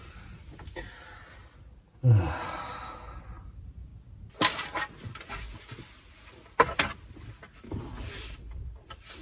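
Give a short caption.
Irregular clicks, taps and knocks of hard plastic steering-column parts (the switch housing and trim) being handled and fitted back onto a VW Transporter T5's column.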